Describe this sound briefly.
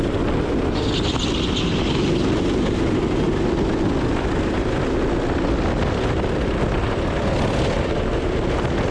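Onboard sound of a go-kart's small engine running hard at racing speed, its pitch rising and falling with the throttle through the corners, mixed with heavy wind noise on the camera microphone.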